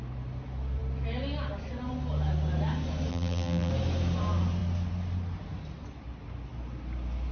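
A steady low rumble, with a person's voice talking over it from about a second in until about five seconds in.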